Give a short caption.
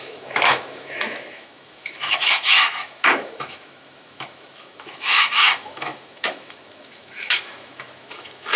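Knife cutting raw lamb on a wooden chopping board: several bursts of short scraping strokes, with a few sharp knocks of the blade on the wood.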